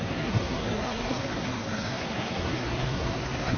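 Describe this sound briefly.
Rushing, churning floodwater: a steady, even roar of fast muddy water.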